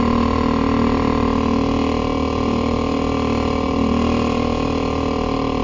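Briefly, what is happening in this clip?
Small outboard motor on a kayak running steadily at a constant speed, driving the boat along.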